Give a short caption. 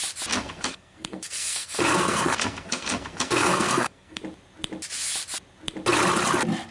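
Rubbing and scraping noises, hands on a wooden tabletop among them, cut together in short segments with abrupt breaks between them.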